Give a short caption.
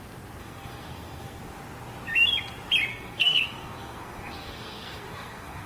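American robin singing.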